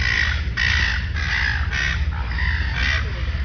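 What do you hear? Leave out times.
A crow cawing.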